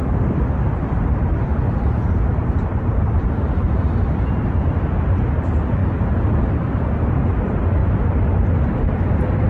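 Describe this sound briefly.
Wind buffeting the microphone: a steady low rumble that wavers slightly in strength, with a faint hiss above it.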